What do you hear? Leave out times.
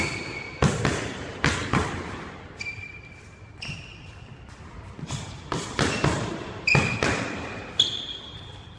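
Sharp smacks of gloved punches and kicks landing during kickboxing sparring, in two flurries, echoing off the walls of a squash court. Athletic shoes squeak briefly on the hardwood floor several times between the strikes.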